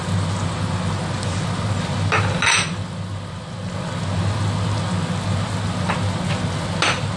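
A pot of soup at a rolling boil on the stove, bubbling steadily over a low hum. Sharp clinks of dishware against the steel pot come about two and a half seconds in, the loudest of them, and twice more near the end.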